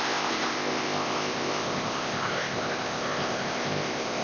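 River rapids rushing steadily over rocks, an even whitewater rush.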